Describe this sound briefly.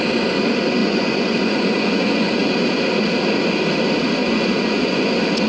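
Steady static hiss from the 1976 RCA XL100 colour TV's speaker, an even rushing noise with no tone in it.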